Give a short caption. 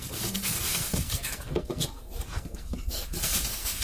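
Close-up chewing and lip-smacking: mouths working through rice and chicken liver and gizzard adobo eaten by hand, with irregular wet clicks and smacks.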